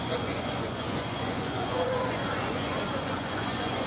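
Indistinct voices talking over a steady, even background noise; no single event stands out.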